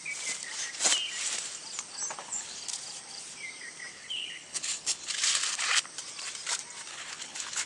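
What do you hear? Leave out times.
Dry corn husks and leaves rustling and tearing in irregular bursts as ears of corn are husked by hand, with a few sharp snaps.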